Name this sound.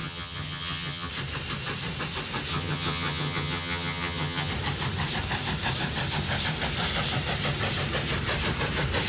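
steam train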